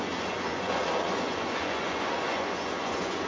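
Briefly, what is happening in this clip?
Freight train of tank wagons rolling past, its wheels clattering over the rail joints in a repeating rhythm.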